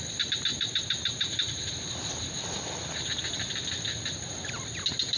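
Insects calling: a steady high-pitched drone, with a rapid run of chirps at about seven a second near the start and again near the end.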